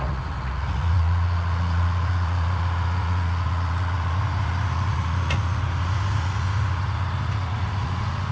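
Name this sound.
diesel locomotive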